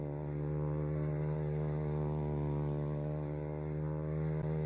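Motorcycle engine held at high revs in a steady drone while the rear wheel spins in loose dirt, the bike pivoting around the rider standing beside it in a 'chainsaw' stunt.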